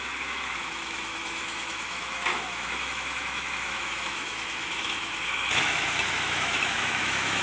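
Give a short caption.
Diesel tractor engine running, first at a lower level with an excavator's diesel working nearby.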